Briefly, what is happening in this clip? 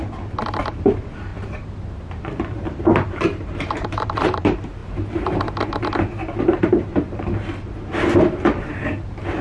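Cardboard doll box being handled and slid out of its paper sleeve: card scraping and rustling, with many sharp taps and clicks.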